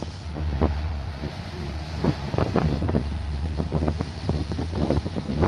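Wind buffeting the microphone in irregular gusts on the open deck of a moving search-and-rescue ship, over the ship's steady low engine hum.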